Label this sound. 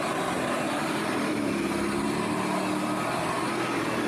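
vacuum cleaner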